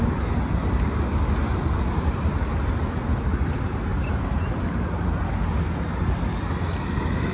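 Steady road-traffic noise from the street alongside: a continuous low rumble and hiss with no distinct events.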